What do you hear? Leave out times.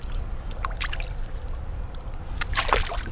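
Water splashing as a largemouth bass is released into shallow lake water and thrashes away.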